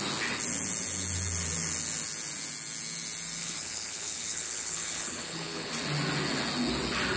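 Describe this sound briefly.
Electric tattoo machine buzzing steadily as its needle lines lettering into the skin of a forearm.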